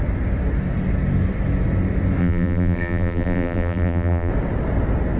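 Steady low mechanical rumble, like an engine running, holding even throughout, with a faint brief high tone about two and a half seconds in.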